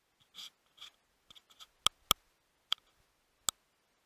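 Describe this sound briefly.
A scatter of sharp clicks and light knocks.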